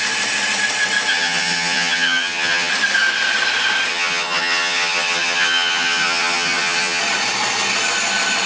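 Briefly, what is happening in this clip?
Bandsaw cutting through a thick block of wood: a steady, loud rasp of the blade with a couple of whining tones that shift in pitch as the wood is fed.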